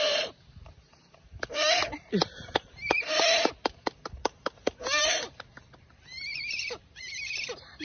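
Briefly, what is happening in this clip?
A large horned owl perched on a falconry glove gives a series of short, hoarse hissing calls.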